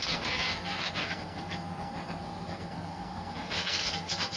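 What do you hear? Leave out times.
Scattered clicks, knocks and rustling from hands-on work around a car body on hoists.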